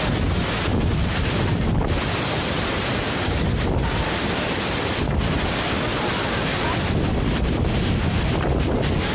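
Waterfall: a loud, steady rush of falling water, with wind noise on the microphone.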